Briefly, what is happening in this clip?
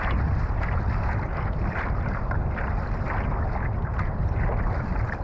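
Wind buffeting the microphone and water slapping and splashing against the hull of a kayak moving across choppy water, with irregular short splashes over a steady rush.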